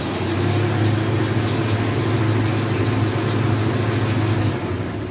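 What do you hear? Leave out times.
GMC CCKW army truck's straight-six petrol engine running on 98-octane unleaded, idling steadily.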